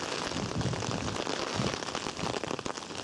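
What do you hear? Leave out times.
Hail pattering down in a windswept hailstorm, a dense rapid ticking of stones.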